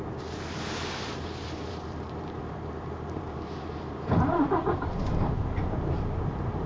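Isuzu PKG-LV234N2 city bus: a short air hiss, then about four seconds in its six-cylinder diesel engine starts with a quick rise in pitch as it catches, and settles to a steady idle.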